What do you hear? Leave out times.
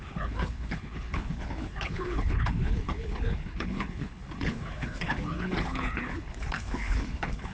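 Background chatter of several people's voices, over a steady low rumble.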